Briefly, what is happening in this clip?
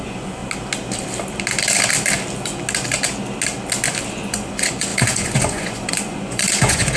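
Irregular clicks and taps of vegetables being stuffed by hand.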